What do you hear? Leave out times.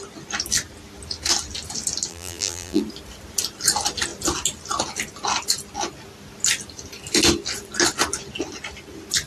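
Close-miked chewing and wet mouth sounds of a person eating tandoori chicken by hand, with irregular smacks and crackly clicks as the meat is bitten, chewed and pulled apart with the fingers.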